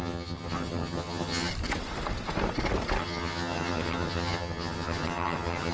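Enduro mountain bike clattering down a rough, steep trail: a steady rumble of tyres over rough ground, broken by dense irregular knocks and rattles from the wheels, chain and frame.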